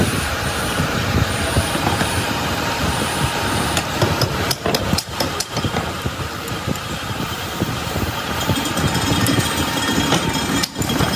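Steady background noise with a cluster of sharp metal clicks and clinks about five seconds in, and another near the end, from a cast-iron donkey water pump being assembled by hand with a wrench.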